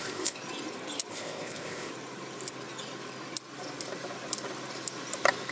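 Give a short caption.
Manual caulking gun clicking and clacking at irregular intervals as its trigger is squeezed, pushing silicone sealant out onto the plastic liner.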